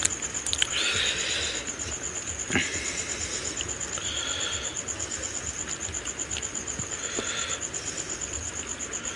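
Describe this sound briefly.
Hand-eating fish head curry: chewing and fingers squishing through curry-soaked fish head and rice, pulling it apart, in short wet bursts with a few sharp clicks.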